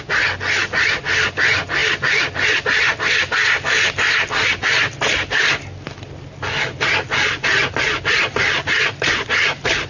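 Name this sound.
wire saw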